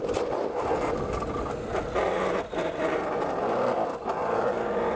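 A motorcycle riding a gravel forest road, heard from on the bike. The engine runs steadily, with wind rush and the tyres scraping over gravel. The sound dips briefly twice, once past the middle and once near the end.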